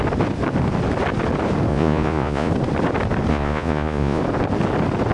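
Storm wind buffeting the microphone in a dense, gusting rumble, over the steady rush of rough surf breaking on a sandy beach.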